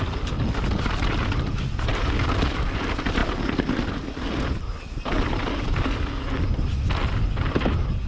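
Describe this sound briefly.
Wind buffeting an action camera's microphone on a fast mountain bike descent, mixed with the rumble and clatter of the bike over rough trail. The noise is steady and heavy in the low end, broken by frequent short knocks.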